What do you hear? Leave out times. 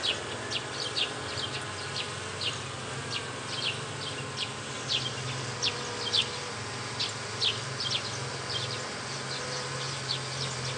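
Honeybee swarm humming steadily as the bees gather onto a wax foundation frame.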